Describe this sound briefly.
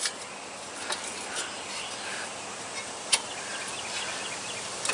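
Scattered sharp clicks and light metal knocks as a loose, rusty lawn-tractor muffler is gripped and worked by hand after its bolts are removed, over a steady outdoor background hiss.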